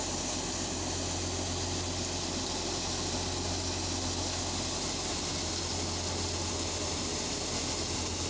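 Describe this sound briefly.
Tractor-driven thresher threshing crop, its drum and fans making a steady rushing whir over the low, even hum of the Mahindra Arjun Novo 605 DI-i diesel tractor engine that powers it.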